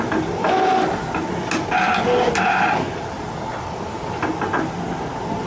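Brother ScanNCut SDX cutting machine running a cut through double-sided foam. Its motors whir in short bursts with clicks as the cutting head and mat move, busiest in the first half.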